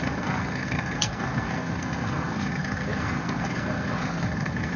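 A steady, low engine-like rumble of machinery running, under indistinct background chatter, with one short click about a second in.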